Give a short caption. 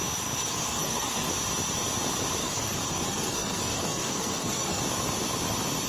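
CNC router spindle running at high speed while a small two-flute up-cut end mill takes a shallow cut in a thin steel strip: a steady high whine over a grainy rasp from the cut.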